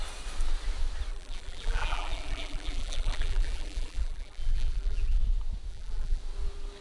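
Honey bees buzzing around a frame lifted from the hive, with a steadier buzz close by in the second half, over a constant low rumble.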